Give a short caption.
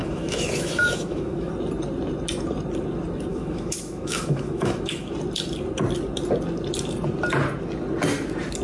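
Close-up wet eating sounds of spicy chickpea and instant-noodle soup being stirred and slurped with a wooden spoon in a glass bowl.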